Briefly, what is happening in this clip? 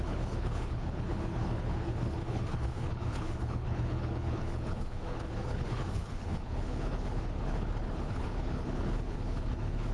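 Scania OmniCity single-deck bus in motion, heard from inside the passenger saloon: a loud, steady low engine drone with road noise, its pitch shifting now and then as the bus speeds up and slows.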